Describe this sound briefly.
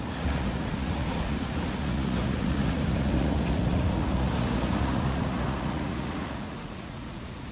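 Ocean surf breaking on a sandy beach and washing back.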